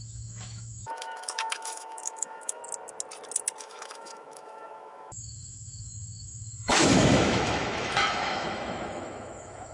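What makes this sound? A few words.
rifle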